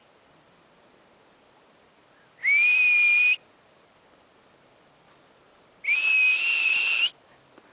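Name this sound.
marmot whistle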